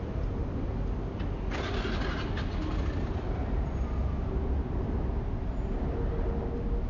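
City street traffic: a steady low rumble of passing vehicles, with a short burst of hissing about one and a half seconds in.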